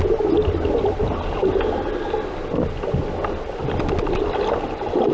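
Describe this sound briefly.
Underwater sound picked up through a camera's waterproof housing.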